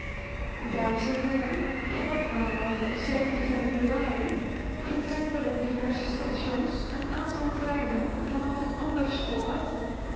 Station hall, Den Haag Centraal, sirens test
The Hague, The Netherlands, 7 February 2011